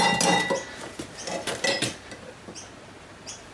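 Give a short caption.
Stainless steel propeller set down on another propeller with a ringing metallic clink.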